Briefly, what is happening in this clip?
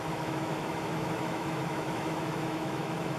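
Gold 'N Hot Elite overhead bonnet hair dryer running: a steady rush of blown air with a constant motor hum and a few steady tones over it.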